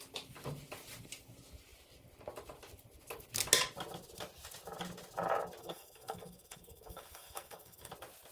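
Handling noises from a motorcycle wheel being turned by gloved hands on a wheel-balancing stand: irregular clicks, knocks and rustling, loudest about three and a half seconds in and again about five and a half seconds in.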